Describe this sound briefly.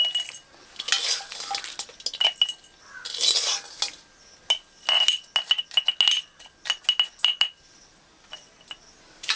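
A metal spoon scrapes chicken pickle out of a black wok and clinks against a glass jar as the jar is filled. It is a long run of scrapes and sharp clinks, many of them with a short ringing ping from the glass.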